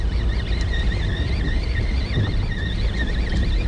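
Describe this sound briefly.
Fishing boat's engine rumbling with wind buffeting the microphone.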